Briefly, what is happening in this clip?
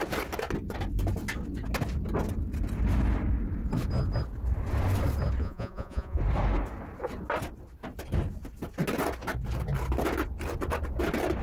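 A trowel scraping and spreading tile mortar over a concrete floor in short, irregular strokes.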